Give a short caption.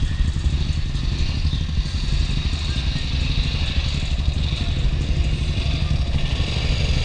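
ATV engines running steadily at idle, an even low engine pulse with no revving.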